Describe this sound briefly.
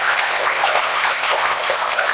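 Shallow stream running over stones and pebbles, a steady trickling rush of water without pause.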